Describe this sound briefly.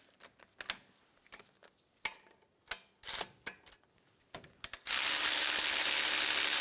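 Power ratchet with a 17 mm socket running out the brake caliper bracket bolts, in three loud runs.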